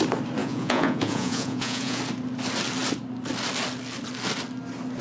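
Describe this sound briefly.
Stirring crunchy oranda snack pieces in a pan.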